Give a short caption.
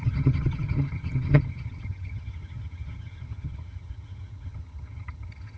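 Hookset and fight of a largemouth bass on a fishing rod: loud rumbling handling noise with two sharp knocks as the rod is swept back, over a steady whir of the fishing reel being cranked as the fish is brought to the surface.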